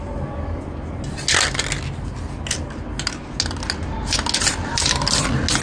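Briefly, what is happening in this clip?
Aerosol spray paint can hissing in many short bursts.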